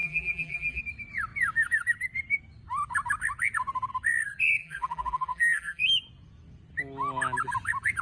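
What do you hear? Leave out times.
White-rumped shama (murai batu) singing two loud phrases of fast, varied whistled notes and trills.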